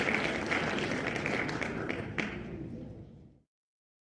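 Recorded crowd applause with cheering voices from the Wheel of Names app's winner celebration, fading out steadily and dropping to silence about three and a half seconds in.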